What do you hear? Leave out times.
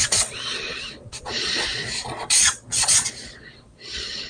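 A drawing tool scribbling back and forth on paper close to the microphone, shading in dark tones.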